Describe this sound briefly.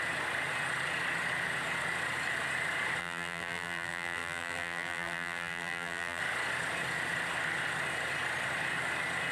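Truck-mounted borewell drilling rig drilling, a steady loud din of its engine and air compressor with compressed air blasting water and rock cuttings out of the bore.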